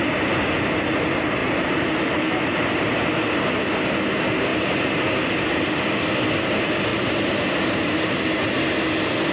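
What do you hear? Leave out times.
Embraer Praetor 600 business jet flying overhead, its twin Honeywell HTF7500E turbofans giving steady jet noise with a low hum.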